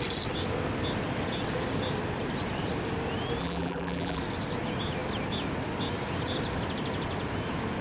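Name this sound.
serin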